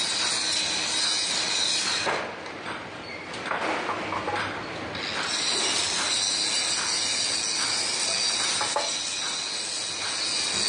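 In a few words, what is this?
machinery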